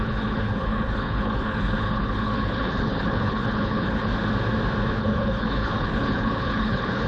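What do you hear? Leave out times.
Polaris Sportsman ATV engine running steadily under way, with tyre noise from the gravel track.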